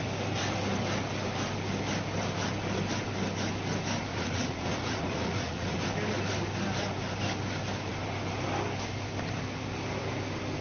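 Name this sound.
handsaw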